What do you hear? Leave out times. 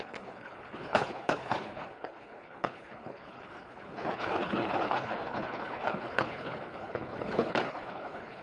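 Fireworks going off all around.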